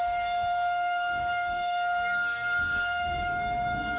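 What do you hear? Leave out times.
Federal Signal 2001-SRN rotating electromechanical warning siren sounding its steady 'alert' signal: one loud, unwavering pitch, swelling and fading slightly as the horn turns.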